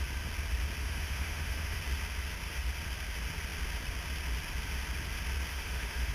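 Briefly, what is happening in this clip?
Motorcycle riding at road speed, heard as steady wind rush and low buffeting on the camera microphone with the engine running underneath.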